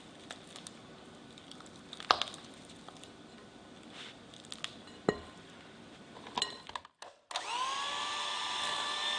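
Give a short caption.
A silicone spatula scraping soft butter around a glass bowl, with faint scrapes and a few sharper taps.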